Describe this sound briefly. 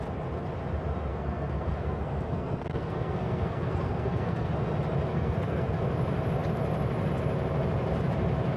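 Kenworth W900L semi truck's engine and road noise heard from inside the cab, a steady unbroken drone while driving.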